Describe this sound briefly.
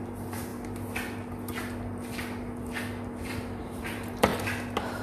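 Serving spoon scraping and tapping against a china plate as liver stew is spooned out, with soft scrapes and a couple of sharper clinks, over a steady low hum.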